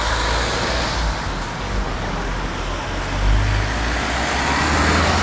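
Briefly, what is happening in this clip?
A motor vehicle passing along the street.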